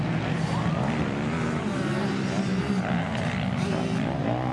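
Motocross dirt bike engines running hard, the pitch climbing and dropping again and again as the riders rev and shift gears.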